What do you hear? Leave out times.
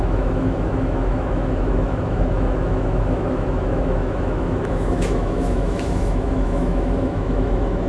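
Stir-frying pork and vegetables in oyster sauce in an aluminium pot over a steady low hum.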